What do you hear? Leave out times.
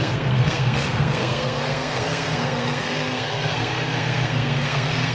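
Grave Digger monster truck's supercharged V8 engine running hard through a freestyle run, revving up and down continuously as it drives through the mud.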